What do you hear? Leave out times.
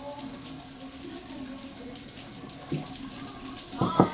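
Water running steadily from a tap or shower.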